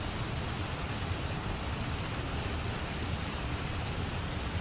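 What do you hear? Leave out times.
Steady, even hiss of noise with no breaks or changes: the rain-like noise bed of a subliminal audio track.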